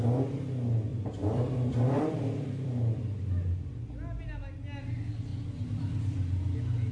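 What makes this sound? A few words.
car engine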